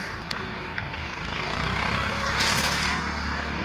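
An engine running steadily off to the side, with a brief rushing noise that swells and fades about two and a half seconds in.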